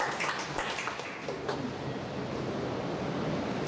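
Scattered clapping from a seated audience, a quick run of sharp claps that thins out and stops within about two seconds, leaving a steady hiss of the hall.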